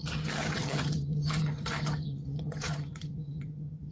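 Clear plastic bag crinkling as it is handled, with light clicks and taps of the figurine stand's plastic pieces, thick at first and thinning to scattered clicks after about a second. A steady low hum runs underneath.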